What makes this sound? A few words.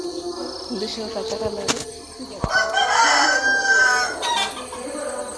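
bird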